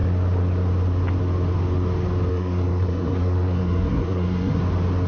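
Super Decathlon's four-cylinder Lycoming engine and propeller running steadily at takeoff power, an even low drone heard from inside the cockpit.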